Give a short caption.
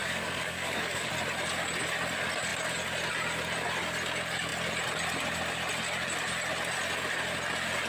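VST Shakti MT 270 27 hp compact tractor's diesel engine running steadily under load while pulling a disc plough through dry soil.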